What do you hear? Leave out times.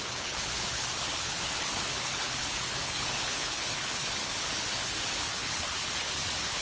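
A waterfall's steady rush of falling water.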